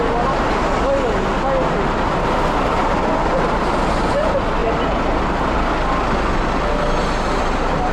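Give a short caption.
Steady city street traffic: cars passing on a wet road, with passers-by talking.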